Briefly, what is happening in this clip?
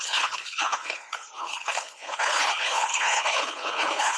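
Close-up crunching and chewing of purple refrozen ice chunks coated in matcha milk powder.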